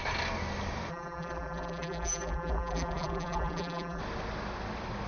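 A car driving past on a street, over a steady low vehicle rumble, with a clatter at the very start and a short high squeak about one and a half seconds in.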